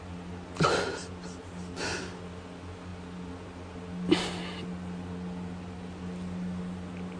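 A man's short breaths and sniffs close to a clip-on microphone, three of them about a half, one and a half and four seconds in, over a steady low electrical hum.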